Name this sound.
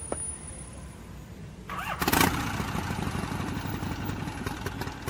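motorcycle engine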